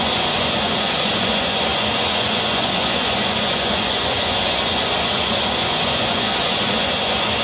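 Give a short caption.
Steady pink noise test signal played loud through the PA loudspeakers, unchanging throughout: the reference signal for a Smaart transfer-function measurement used to tune the system.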